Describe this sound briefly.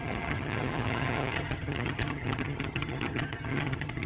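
Aerial fireworks shells bursting.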